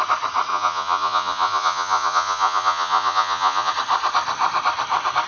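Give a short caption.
Model train running on the layout track.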